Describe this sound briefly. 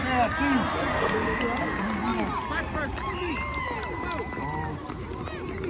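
Many voices shouting and calling over one another from young players and sideline spectators.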